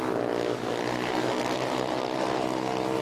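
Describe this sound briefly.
Small racing ATV (quad bike) engines running and revving as several quads race past, the pitch rising and falling with the throttle.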